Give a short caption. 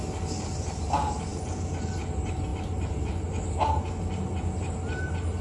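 Aviary ambience.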